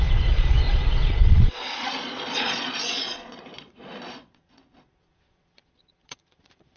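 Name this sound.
power tool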